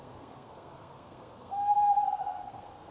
Durweston, Dorset, UK - Owls at Dusk
4 April 2012, 20:49